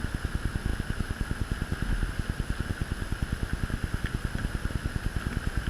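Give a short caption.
An engine idling steadily.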